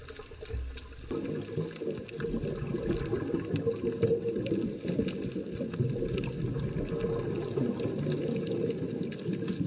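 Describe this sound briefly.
Underwater ambience heard through the camera's housing.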